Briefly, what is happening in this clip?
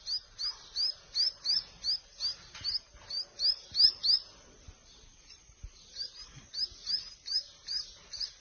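Nestling songbirds, which the keeper takes for munia-type finches, giving begging chirps while gaping at a water syringe.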